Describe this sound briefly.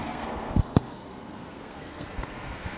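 Steady rushing street noise outdoors that swells and fades slowly.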